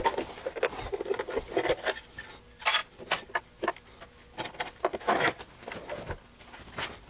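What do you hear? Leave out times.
The metal case of an HP 8447B amplifier being taken apart with a screwdriver: irregular clicks, knocks and small metallic rattles of screws and sheet-metal panels, with stretches of scraping as the panels are handled.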